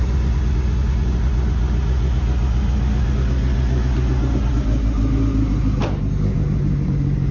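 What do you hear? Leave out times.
Cold start of an Eagle Talon TSi AWD's turbocharged 4G63 four-cylinder running on E85.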